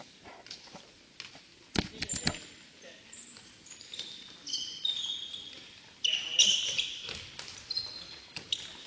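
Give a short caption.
Futsal being played on a wooden gym floor: many short, high shoe squeaks, thuds of the ball being kicked and bouncing, and players calling out now and then.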